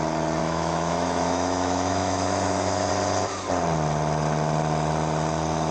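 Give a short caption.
Valmet farm tractor's diesel engine running hard under heavy load as it pulls a weighted trailer in a tractor pull.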